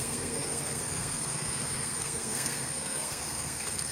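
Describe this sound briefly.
Insects, such as crickets, keeping up a steady high-pitched drone over a faint low hum.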